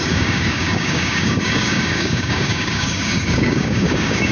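Freight train cars, including an old Chessie System boxcar, rolling past on the main line with a steady rumble of wheels on rail.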